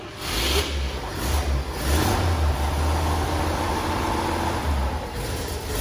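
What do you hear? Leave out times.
1949 Chevrolet 3100 pickup's 216 inline-six engine running.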